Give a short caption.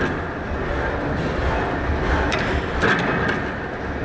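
1869 Otto & Langen atmospheric free-piston gas engine running.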